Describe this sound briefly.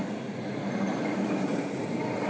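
Red Rhaetian Railway passenger train passing close by.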